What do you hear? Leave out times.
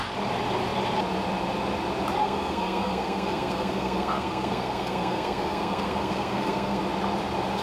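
Steady hum of running kitchen machinery, with a few sharp clinks and knocks of utensils or containers scattered through it.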